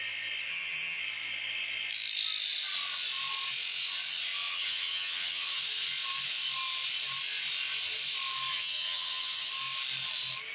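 Homemade disc sander driven by a 180-watt sewing machine motor, running with a steady hum. About two seconds in, a piece of wood is pressed against the spinning sanding disc, and the louder scratchy hiss of sanding goes on until near the end, when the wood comes off.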